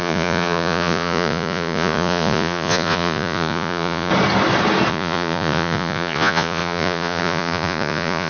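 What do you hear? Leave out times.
Small torrent stream running over stones: a steady rush and gurgle of water.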